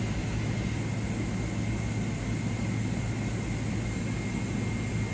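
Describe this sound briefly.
Cabin noise of a Boeing 777-300ER taxiing after landing: a steady low rumble and hiss from the engines at idle and the airflow, with a faint steady high whine running through it.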